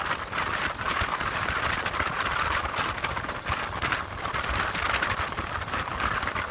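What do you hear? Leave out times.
Motorcycle being ridden on the road: steady wind rush over the microphone with engine and road rumble underneath, broken by frequent irregular wind buffets.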